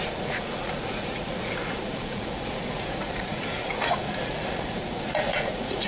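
Metal camping cook pot and its lid clinking: a light clink about four seconds in, then three sharp taps about five seconds in as the lid is set on the pot. Under it, a steady low background noise.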